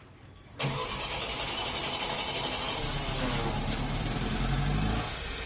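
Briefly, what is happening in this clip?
Westerbeke marine generator engine starting on its newly wired ignition switch.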